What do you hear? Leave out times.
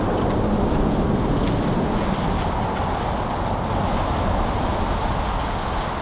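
Steady wind noise rushing over the microphone of a camera on a moving bicycle in gusty wind.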